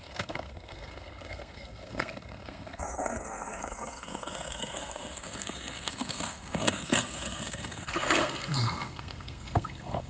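Lake water splashing and sloshing as a person breaks through thin ice and lowers himself into the water, with scattered sharp knocks and cracks of ice; the loudest splashes come about two-thirds of the way in and near the end.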